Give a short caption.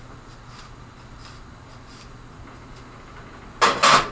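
Light clicks and small scrapes of kitchen handling.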